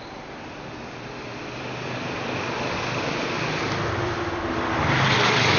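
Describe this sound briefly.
A motor vehicle passing by.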